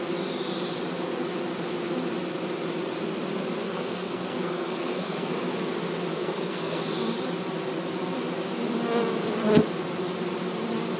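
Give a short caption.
Honeybee colony buzzing steadily around the hive, a dense hum of many bees in flight.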